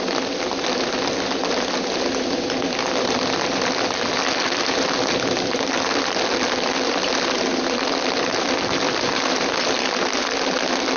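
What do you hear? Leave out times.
Steady rain falling, a dense patter of many small drop impacts, with a low steady hum beneath it.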